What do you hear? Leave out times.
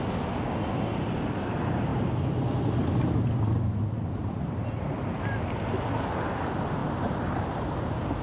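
Steady city road traffic heard from a moving car: an even rumble of engines and tyres.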